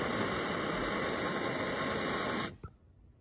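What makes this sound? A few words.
gas torch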